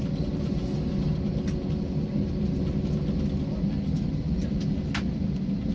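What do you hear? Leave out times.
Airbus A321's IAE V2500 jet engines at taxi power heard from inside the cabin: a steady rumble with a few held tones.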